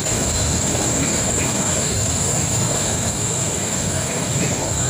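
Steady, high-pitched drone of an insect chorus, with one click shortly after the start.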